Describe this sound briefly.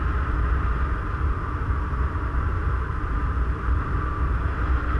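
Airflow rushing over the camera microphone of a paraglider in flight.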